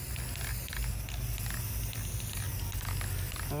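Aerosol spray-paint can with its nozzle lightly pressed, spitting paint in short irregular sputters to lay a speckled spatter, over a low steady outdoor rumble.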